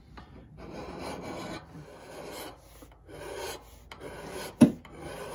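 Steel flat file draw-filed along the edge bevel of an axe head, about four long rasping strokes, as the bevel is brought out to the edge. A single sharp click, the loudest sound, comes near the end.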